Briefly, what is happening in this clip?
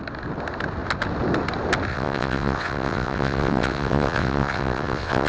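Airflow rushing over the microphone of a model rocket's onboard camera as the rocket falls back to earth, growing louder as it goes.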